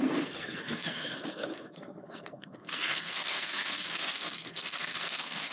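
Tissue paper rustling and crinkling as it is folded back, with quieter handling rustles at first and the crinkling growing louder from about three seconds in.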